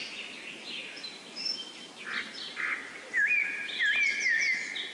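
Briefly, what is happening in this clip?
Several birds chirping and calling.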